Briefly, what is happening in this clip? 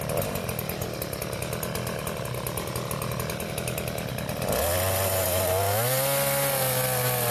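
STIHL two-stroke chainsaw idling.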